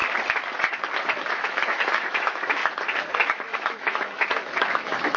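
Audience applauding: many hands clapping in a dense, steady run.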